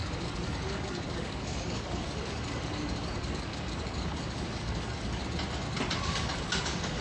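Pullman Standard R46 subway train approaching along the track: a steady low rumble that slowly grows louder, with a few sharp clicks near the end.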